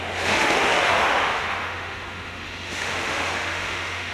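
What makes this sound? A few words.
waves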